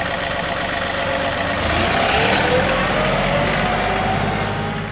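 Engine running steadily, with a short hiss about two seconds in and then a whine that slowly rises in pitch.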